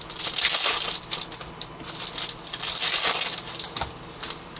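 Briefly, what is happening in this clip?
Foil trading-card pack wrappers being torn open and crinkled by hand.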